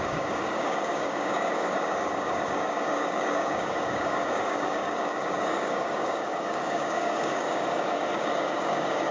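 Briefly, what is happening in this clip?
Radio-controlled fire trucks running steadily.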